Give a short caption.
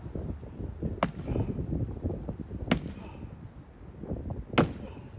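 A hatchet chopping down into a couch's wooden frame.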